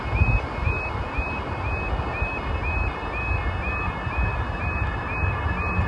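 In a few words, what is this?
level crossing alarm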